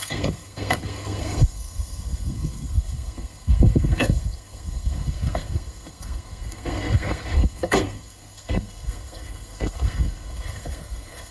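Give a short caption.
Plastic dechlorinator filter housing being worked on by hand: scattered clicks, knocks and scrapes as the bowl is taken off and the cartridge is offered back in.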